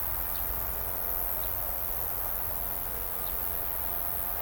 Srem, old slabbed road to the hospital - crickets, bells and ambulance
crickets and birds enjoying and mating on the summer morning, distant church bells, gentle wind, sliced with a ambulance springing out of the nearby hospital
12 August 2012, 11:02